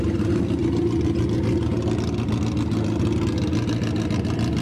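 Motorcycle engine running steadily close by, without revving.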